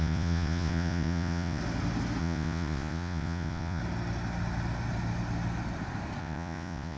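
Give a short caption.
Diesel engine of a semi tractor running as the truck drives slowly past, a loud low engine note.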